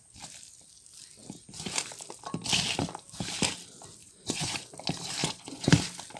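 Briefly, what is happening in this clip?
Hand mixing raw pork pieces with sliced onion, green chillies and spices in a stainless steel bowl.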